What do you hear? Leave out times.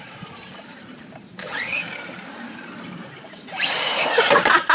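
Electric radio-controlled car running on pavement, its motor whining in short throttle bursts that rise in pitch.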